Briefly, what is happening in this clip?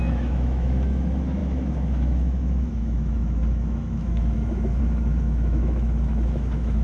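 Kubota SVL90-2 compact track loader's diesel engine running steadily as the machine drives down the slope and back up, with its reverse alarm beeping in spells while it backs up.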